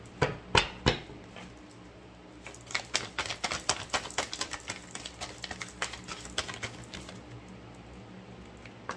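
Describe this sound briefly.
Oracle cards being shuffled by hand: a few separate slaps and taps of the deck.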